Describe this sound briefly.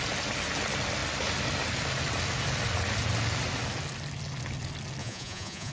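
Adobo sauce boiling hard and sizzling around pieces of chicken in a metal pan as it reduces over high heat.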